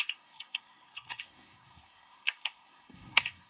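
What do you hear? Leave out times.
Typing on a computer keyboard: quick key clicks in irregular bursts with short pauses between. A few soft low thumps sound now and then among the keystrokes.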